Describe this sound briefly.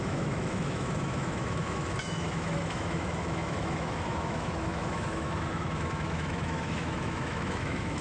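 Diesel locomotive hauling a container freight train past at close range, its engine running steadily.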